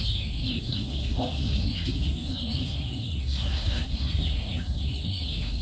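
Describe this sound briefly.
Backyard ambience: a continuous fast, high chirring.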